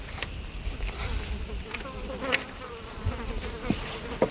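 A flying insect buzzing close by, its pitch wavering, over a steady high-pitched insect drone. A sharp click sounds about two and a half seconds in.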